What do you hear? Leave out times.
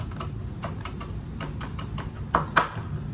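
Chef's knife chopping fresh parsley on a bamboo cutting board.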